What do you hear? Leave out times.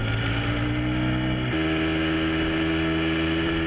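Motorcycle engine running under way at steady revs.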